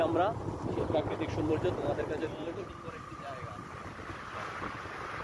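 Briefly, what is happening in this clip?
Motorbike riding along a road.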